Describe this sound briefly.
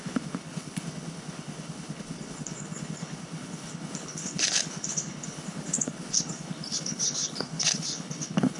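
Sony a7III camera shutter firing in five short bursts of rapid frames. Between the bursts small birds chirp.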